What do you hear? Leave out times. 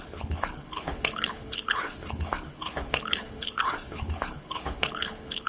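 A person chewing raw mullet sashimi close to the microphone.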